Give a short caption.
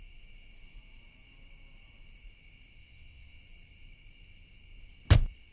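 Crickets chirring steadily.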